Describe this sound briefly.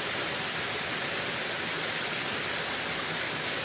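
Steady rushing of a rocky mountain stream, water running over stones and small rapids.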